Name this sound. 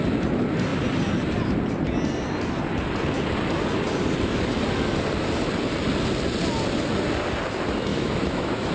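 wind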